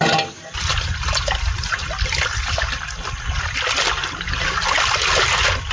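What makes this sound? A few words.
water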